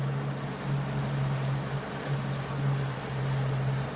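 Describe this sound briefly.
A steady drone of fixed tones fades out slowly.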